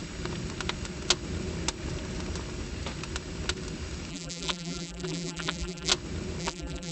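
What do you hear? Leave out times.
A fire in a fireplace crackling.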